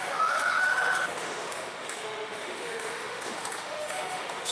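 Table tennis balls clicking sharply off rackets and table, the serve and rally of a point mixed with clicks from neighbouring tables, over a low murmur of voices. About a third of a second in, a steady high squeak lasts about a second and is the loudest sound.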